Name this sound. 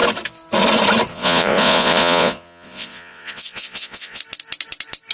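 rasp and handsaw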